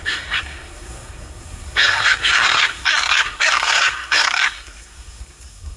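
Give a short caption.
A group of parrots giving harsh, squawking calls, many overlapping in quick succession.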